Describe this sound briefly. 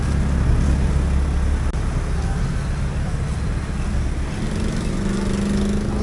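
Street traffic: motor vehicle engines running close by over a steady urban din.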